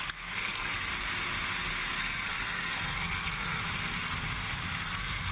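Snowmobile running at speed, its engine and track noise under heavy, steady wind rush on the helmet-mounted microphone.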